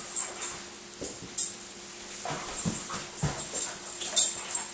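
Airedale terrier whimpering and panting quietly. A couple of short, sharp clicks come about one and a half seconds in and again near the end.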